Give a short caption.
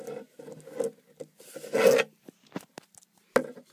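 Handling noise close to the microphone.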